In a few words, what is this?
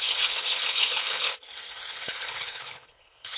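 wood lathe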